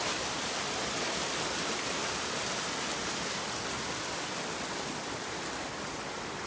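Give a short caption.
Small rocky brook rushing steadily over stones and a low cascade.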